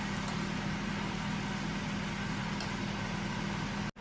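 Chow mein noodles sizzling in a nonstick frying pan as they are stirred, a steady hiss over a steady low hum, with a couple of faint clicks of the utensil against the pan.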